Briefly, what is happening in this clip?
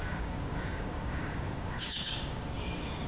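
Birds chirping: faint calls early.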